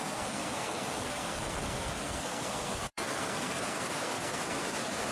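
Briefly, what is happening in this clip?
Floodwater rushing down a creek in flood: a steady, loud rush of churning brown water.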